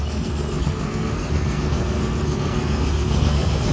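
An engine running steadily: a low drone with a fast, even pulsing.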